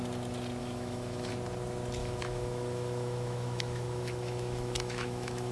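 Steady low machine hum made of several constant tones, with a few faint short ticks over it.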